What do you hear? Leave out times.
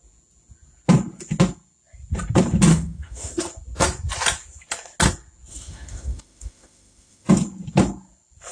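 Freestyle scooter clattering on concrete: wheels landing and rolling, with the deck and bars knocking as tail-whip tricks are tried.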